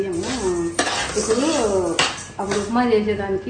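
Steel spoon clinking and scraping against a steel pan as grains are stirred on the stove, with a few sharp metal clinks, while a voice talks over it.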